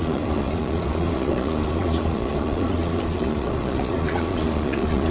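German shepherd eating chunks of raw meat from a bowl: wet chewing and mouth sounds with faint scattered clicks, over a steady low hum.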